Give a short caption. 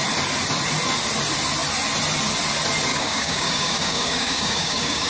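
Large sawmill band saw running with a steady rushing noise as a long wooden plank is fed along its table into the blade.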